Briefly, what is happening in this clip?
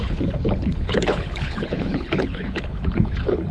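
Sea chop slapping irregularly against the hull of a drifting Sea-Doo GTX jetski, with wind buffeting the microphone.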